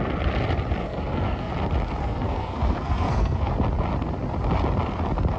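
Strong wind buffeting the microphone: a steady low rush that wavers with the gusts.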